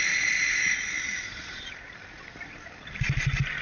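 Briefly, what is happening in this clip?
Scuba diver breathing through a regulator underwater.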